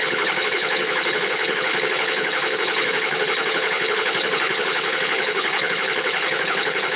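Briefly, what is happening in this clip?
Ford 7.3 Powerstroke V8 diesel cranking on its starter motor, with a compression gauge in cylinder number eight, in a fast, even rhythm of compression strokes. It sounds really even, with nothing in the cranking to suggest a low cylinder, and the cylinder reads the same as number six.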